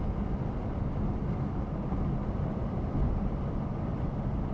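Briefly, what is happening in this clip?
Steady cabin noise of a Ford Escort station wagon cruising at about 70 mph on the highway: an even low rumble of engine, tyres and wind.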